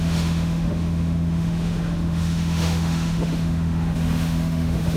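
Motorboat engine running steadily at one pitch, with water rushing past the hull and wind on the microphone.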